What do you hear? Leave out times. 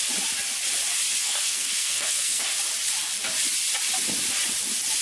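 Cubes of beef sizzling on a hot flat-top griddle, a steady frying hiss. Metal spatulas scrape and tap against the griddle now and then as the meat is turned.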